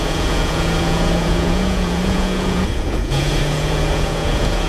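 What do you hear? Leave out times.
Off-road 4x4's engine working hard at speed. Its pitch climbs in steps and drops back at each gear change, repeating several times, over a steady low rumble.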